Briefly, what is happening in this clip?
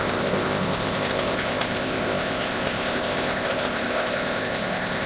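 Pitts Special aerobatic biplane's piston engine and propeller heard from inside the cockpit, a loud steady drone.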